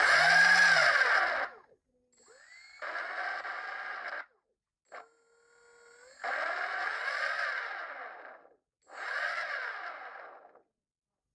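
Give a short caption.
Brushless outrunner motor making a grinding noise that keeps cutting in and out.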